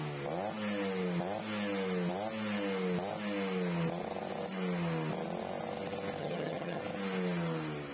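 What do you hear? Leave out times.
Suzuki RC100 Bravo's two-stroke single-cylinder engine running through a gutted muffler with its baffles removed.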